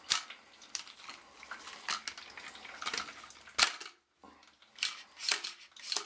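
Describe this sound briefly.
Plastic toilet fill valve being handled and fitted at the cistern: irregular clicks, knocks and clatter of hard plastic parts, with a few louder knocks.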